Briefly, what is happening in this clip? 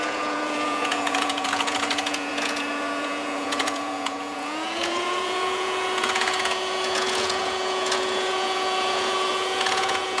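Electric hand mixer with whisk beaters running in a bowl of cooked potatoes, milk and butter, beating them into mashed potato.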